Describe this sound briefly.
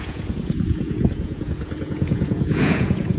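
Wind rumbling on the microphone over the slosh of water and mud as water buffalo wade through a flooded rice paddy.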